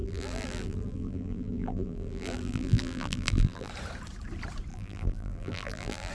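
A boat's motor humming steadily, its pitch slowly falling, then dropping away about three and a half seconds in. Two dull knocks come around three seconds in, with a few small clicks.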